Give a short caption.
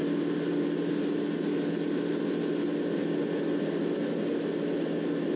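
A Van's RV-12's Rotax 912 flat-four engine and propeller, heard from inside the cockpit, running steadily as the plane moves along the runway.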